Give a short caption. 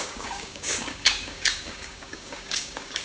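Close-up mouth sounds of a person chewing and biting whole octopus.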